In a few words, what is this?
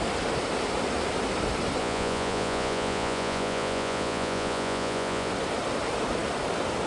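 river rapids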